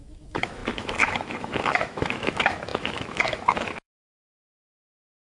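Close handling noise of small plastic toy animals being pushed over gritty sand against a plastic trough: dense crunching and crackling with sharp clicks, starting about half a second in and cutting off abruptly.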